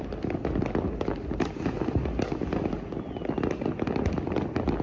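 Many fireworks and firecrackers going off at once: a dense, continuous crackle of overlapping pops and bangs over a low rumble, with no single burst standing out.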